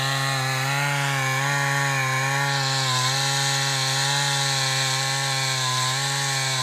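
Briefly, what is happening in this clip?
Chainsaw running at high speed, ripping a log lengthwise into planks.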